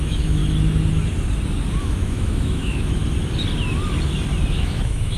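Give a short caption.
Outdoor ambience of many small birds chirping and twittering, scattered short calls over a steady low rumble.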